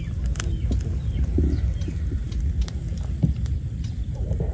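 Wind rumbling on the microphone, with scattered small crackles and clicks from the charcoal embers under the spit-roasting duck and a few faint bird chirps.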